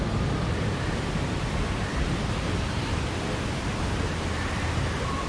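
A steady, even rushing noise, with a faint high tone near the end.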